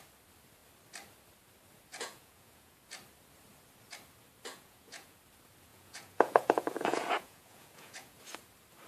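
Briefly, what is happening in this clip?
Light scattered clicks and taps of a CD, a small glue bottle and a brush being handled on a tabletop.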